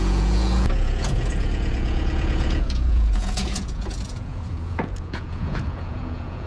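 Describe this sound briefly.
Aircraft tow tractor's engine starting with a brief high beep.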